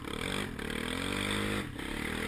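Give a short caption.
Kawasaki KFX400 sport quad's single-cylinder four-stroke engine heard from the rider's helmet, with frequent knocks and rattles as it rides over bumpy sand trail.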